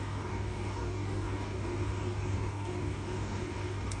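Steady low hum of running equipment over a hiss, with one faint tick about four seconds in.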